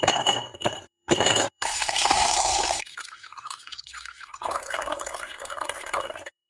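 Ice cubes clinking and ringing against a tall glass in two short edited pieces, then liquid poured over the ice, splashing and filling the glass, cut off abruptly near the end.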